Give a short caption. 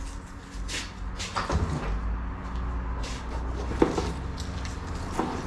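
Handling noise as a wiring harness is lifted out of a cardboard box: rustling, clatter and scattered knocks.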